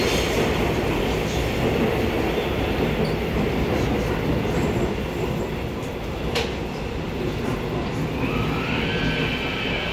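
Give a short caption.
Seoul Subway Line 2 train heard from inside the car: steady rumble of wheels on rail under a high, steady whine from the drive.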